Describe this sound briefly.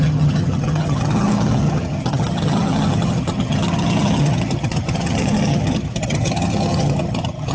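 Classic cars rolling slowly past.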